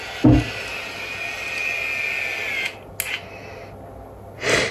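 Beach Waver rotating curling iron's small motor whirring as the barrel winds a strand of hair, stopping about three seconds in, followed by a click. A loud knock from handling comes about half a second in, and a short soft noise near the end.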